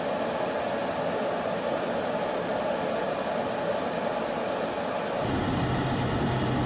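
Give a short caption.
Steady jet engine and rushing airflow noise heard from inside a fighter jet's cockpit in flight. Its tone changes abruptly several times.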